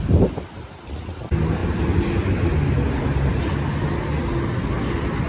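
Road traffic on a city street: a steady low rumble of passing vehicles. There is a brief louder burst just under half a second in, and the sound changes abruptly about one and a half seconds in.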